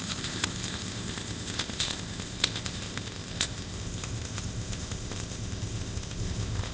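Meat and squid sizzling on a wire grill over a charcoal shichirin, a steady hiss that starts abruptly just after the start, with a few sharp pops and clicks between about one and a half and three and a half seconds in.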